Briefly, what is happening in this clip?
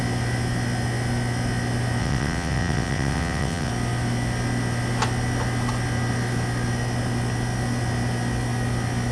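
A steady low hum of room equipment or ventilation.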